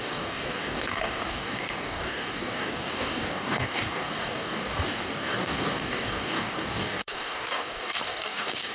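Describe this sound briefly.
Steady background rush of a flowing stream, with scattered sharp clicks and knocks from a wooden spoon in a clay bowl and dry twigs being handled and laid on ashes.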